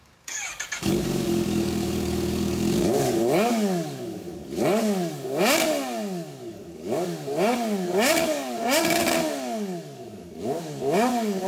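2023 Kawasaki Z H2's supercharged inline-four, breathing through an aftermarket slip-on exhaust, fires up about half a second in and holds a steady fast idle. From about two and a half seconds in it is blipped repeatedly, roughly once a second, each rev rising and falling away.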